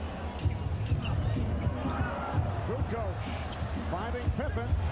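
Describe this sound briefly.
Basketball game sound from an arena broadcast: a steady crowd din with a ball dribbling on the hardwood and short sneaker squeaks.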